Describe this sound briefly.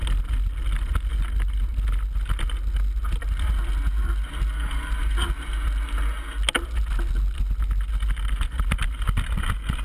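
Rumbling wind buffeting and rattling from a bike-mounted action camera as a mountain bike rides fast down a rough dirt trail, with constant small knocks from the bumps.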